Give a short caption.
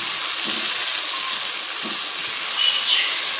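Onion, ginger-garlic and tomato paste sizzling in hot oil in a karahi, a steady hiss.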